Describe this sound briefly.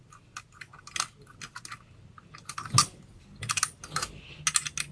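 Small metal spanner working the mounting nuts of a Cooler Master MasterAir G100M CPU cooler on a motherboard: light irregular clicks and taps of metal against metal and hardware.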